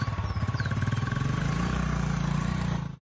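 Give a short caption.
Royal Enfield single-cylinder motorcycle engine running just after being started, with a steady, even thumping beat.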